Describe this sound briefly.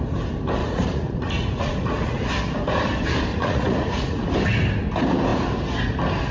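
Irregular scrapes and knocks of two plasterers working a Venetian-plaster ceiling with steel trowels from a rolling scaffold, echoing in a large hall.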